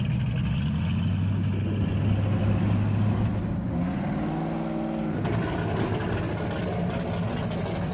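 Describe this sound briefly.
Classic muscle cars and hot rods driving past at low speed, their V8 exhausts running steadily.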